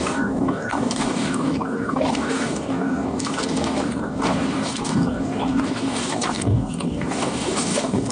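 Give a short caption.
Kayak paddle strokes: a double-bladed paddle dipping and pulling through calm lake water in a gentle, regular splash, with a few sharp knocks.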